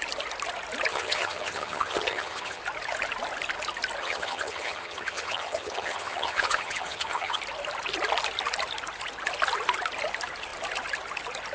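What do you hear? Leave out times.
Thin stream of water falling from a spout into a koi pond, making a steady, light splashing trickle.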